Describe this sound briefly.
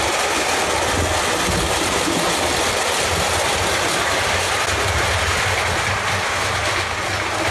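Lionel O gauge toy trains running on metal three-rail track.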